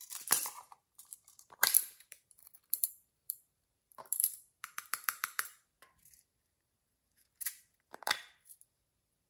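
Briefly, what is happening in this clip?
Sparse clicks and short crackling, sticky bursts of hands working glossy slime and handling small plastic slime containers, with pauses between.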